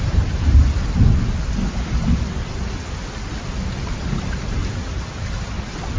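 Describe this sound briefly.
Steady rain with rolling thunder.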